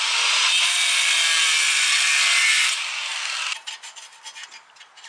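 Angle grinder grinding on the steel plate welded to an ATV's front frame: a loud, steady, high grinding hiss for about three seconds that drops lower and stops about three and a half seconds in, followed by a few light clicks.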